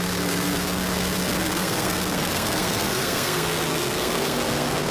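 Twin-turbo 540-cubic-inch V8 drag car run at full throttle off the line: a loud, unbroken engine sound.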